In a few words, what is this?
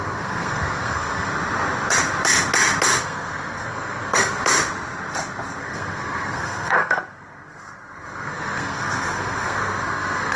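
hammer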